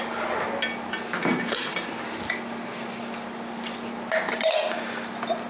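Light clicks and knocks, scattered and irregular, of an SMC air filter-regulator and its bowl being handled and taken apart on a tabletop.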